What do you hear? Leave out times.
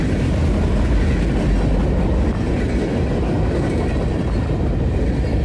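Freight train rolling past close by.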